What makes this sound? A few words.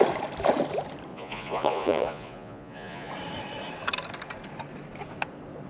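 water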